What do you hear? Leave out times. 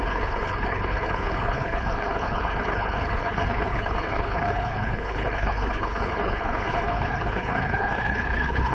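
Small open-wheel dirt-oval race car's engine running at speed, heard from on board.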